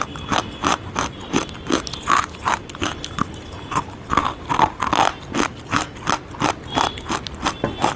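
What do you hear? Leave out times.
Close-miked biting and chewing of hard dry clay chunks.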